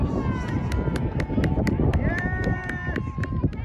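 Voices shouting across a softball field, with one long held call a little past the middle, over many sharp clicks.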